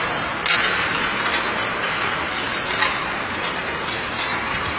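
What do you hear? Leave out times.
Ice hockey practice: a steady hiss of skates on the ice under a background of voices, broken by several sharp clacks of pucks striking sticks and boards.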